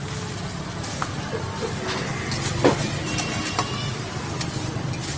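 A cleaver chopping chicken on a wooden chopping block: several sharp, separate knocks over a steady low hum.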